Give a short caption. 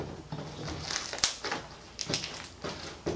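Sticky glue-and-detergent slime being squeezed, stretched and pressed by hand, giving irregular wet crackles and pops.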